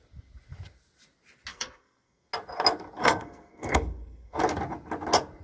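Metal clanking and rattling, in about five quick bursts in the second half, as a hand works a part on the tractor's pedal bracket.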